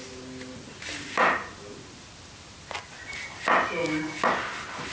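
A sword's scabbard being fitted onto a greatsword blade, with four sharp knocks of the scabbard's metal throat fitting against the blade and crossguard, about a second in and then three in quick succession near the end. The second knock leaves a short metallic ring.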